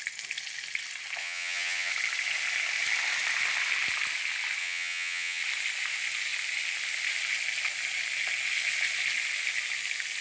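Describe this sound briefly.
Whole tilapia frying in hot cooking oil in a pan.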